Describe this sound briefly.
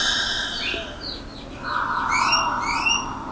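A woman breathing deeply and audibly through the mouth: two long breaths, the first the louder.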